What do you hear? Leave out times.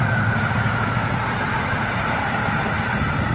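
V200 diesel-hydraulic locomotive and its train of old passenger coaches passing.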